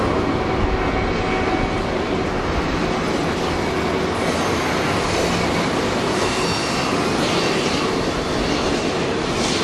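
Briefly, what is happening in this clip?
Railroad cars rolling on the track with rhythmic clacking over rail joints and high steel-wheel squeal.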